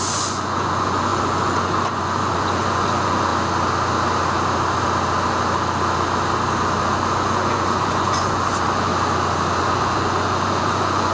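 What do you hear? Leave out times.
Steady, loud engine-room machinery drone with a constant low hum and an even hiss.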